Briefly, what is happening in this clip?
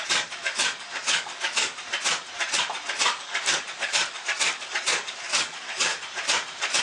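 Nerf N-Strike Vulcan belt-fed dart blaster firing full auto.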